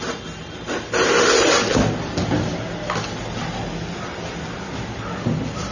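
Corrugated cardboard shipping box being opened by hand: a loud rustling scrape of the cardboard flap about a second in, ending in a sharp knock, then softer cardboard rustles and a few knocks near the end.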